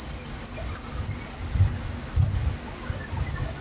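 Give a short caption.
A coin scratching the coating off a paper scratch-off lottery ticket on a table.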